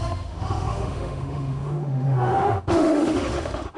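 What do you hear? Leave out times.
Tiger roaring loudly over and over, in long deep bouts broken by a few sudden silent gaps.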